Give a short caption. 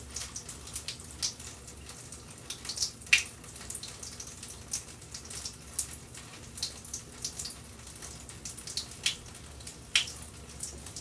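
Water dripping and trickling.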